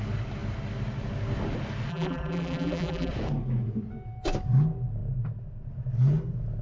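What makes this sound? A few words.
car engine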